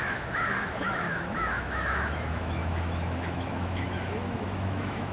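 A crow cawing in a quick series of about six calls, roughly two a second, stopping a little under two and a half seconds in. A steady low hum comes up about one and a half seconds in and runs on beneath it.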